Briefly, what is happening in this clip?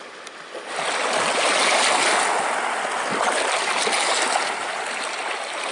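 Lake Superior waves washing and splashing over a flat sandstone ledge at the water's edge.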